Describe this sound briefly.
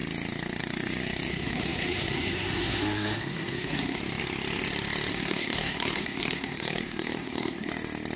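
Quad bike (ATV) engine running close by, its pitch rising and falling as it is throttled up and eased off.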